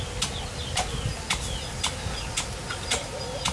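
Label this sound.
mortar and pestle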